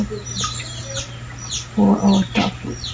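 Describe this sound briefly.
Birds calling: rapid high chirps repeated over and over, with a few short low calls, over a steady low hum.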